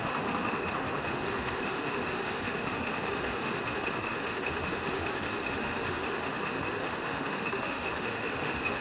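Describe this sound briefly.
A vehicle engine idling steadily under a constant hiss, with a faint high steady whine.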